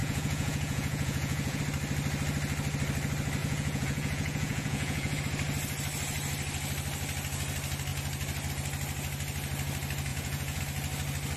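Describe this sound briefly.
Sawmill band saw running steadily and cutting lengthwise through a large log: a constant machine hum with an even hiss from the blade in the wood.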